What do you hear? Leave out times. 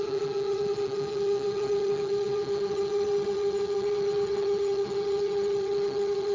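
Piper Lance cockpit during the landing rollout: the engine runs at idle under a loud steady hum tone, with a fainter whine that slowly falls in pitch as the aircraft slows.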